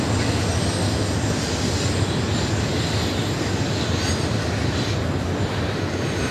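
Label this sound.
freight train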